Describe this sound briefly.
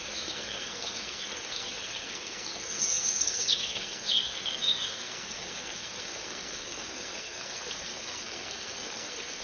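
Steady rush of a running stream, with a bird singing three short, high phrases.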